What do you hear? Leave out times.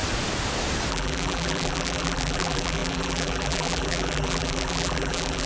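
Steady, loud pink noise: an even hiss like static from a radio not tuned to a station, with no tones, beats or changes.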